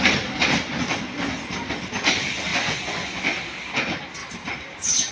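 Sealdah–Godda MEMU electric passenger train arriving, its wheels clattering over rail joints in an uneven run of clicks over a steady rumble, growing quieter as it goes. A brief high squeal comes about four and a half seconds in.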